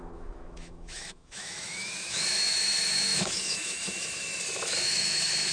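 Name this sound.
drill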